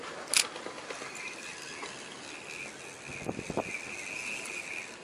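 Spinning reel being cranked on a lure-fishing rod: a sharp click about half a second in, then a steady high whirr from the reel's retrieve for a few seconds, with a couple of soft knocks in the middle.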